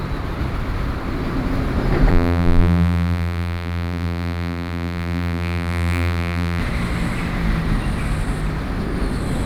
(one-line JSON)
{"title": "Shimen, New Taipei City - Under the highway viaduct", "date": "2012-07-11 06:33:00", "latitude": "25.30", "longitude": "121.58", "altitude": "7", "timezone": "Asia/Taipei"}